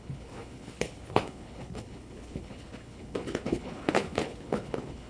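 Pocket beagle puppies playing: light scattered clicks and taps, two about a second in and a quicker run of them near the end.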